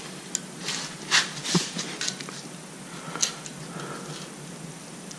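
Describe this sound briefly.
Scattered light clicks and metallic taps as a removed 6.7 Cummins steel head gasket is handled and turned over by hand, over a faint low steady hum.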